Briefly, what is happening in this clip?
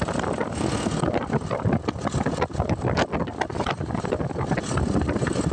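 Motorcycle engine of a sidecar tricycle running steadily while under way, with road and wind noise buffeting the microphone.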